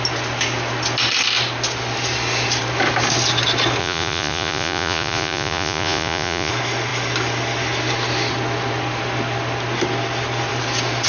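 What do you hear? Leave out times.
Craftsman/Atlas 618 metal lathe being set up: scattered metal clicks and clanks from the chuck and tool post over a low steady hum.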